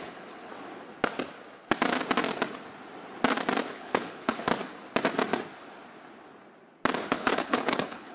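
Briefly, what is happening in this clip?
Aerial fireworks display.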